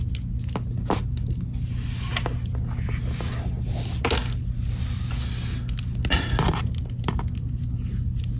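Hands handling a plastic Hasbro Power Rangers Lightning Collection Dino Charge Green Ranger action figure: faint rubbing and a few sharp clicks as its limbs are moved, over a low steady hum.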